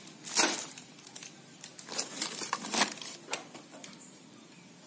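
Clear plastic wrapping crinkling and rustling in scattered short bursts as wrapped toys are handled, the loudest crackle about half a second in.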